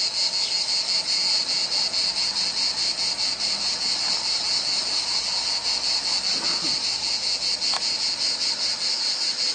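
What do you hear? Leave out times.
Insects chirring in a steady, fast-pulsing high-pitched chorus.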